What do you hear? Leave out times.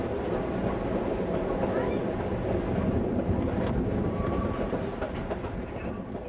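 Narrow-gauge passenger train rolling along the track, heard from an open coach window: a steady noise of the wheels on the rails with clicking of the rail joints.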